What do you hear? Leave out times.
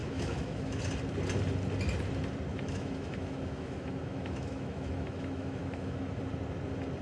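Inside a moving city bus.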